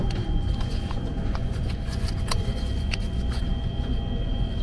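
Ticket vending machine humming with a thin steady high whine, with scattered light clicks and taps as the touchscreen is used and a banknote is handled; the sharpest click comes about two and a half seconds in.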